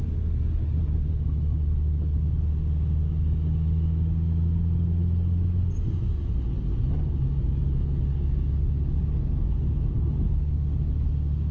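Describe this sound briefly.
2004 Subaru Impreza WRX STI's turbocharged flat-four engine running steadily under way while climbing, its note shifting up or down in steps a few times.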